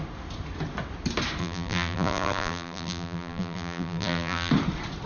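A dog's claws tapping and skittering on a hard floor as it gets up and moves about: a quick run of clicks about one and a half seconds in, then a couple of sharper knocks.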